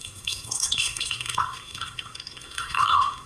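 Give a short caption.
Lemon juice poured from a glass bowl into a glass mug, trickling and splashing into the glass.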